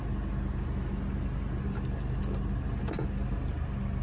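Scania bus diesel engine idling steadily, heard from inside the cab. A single sharp click sounds about three seconds in.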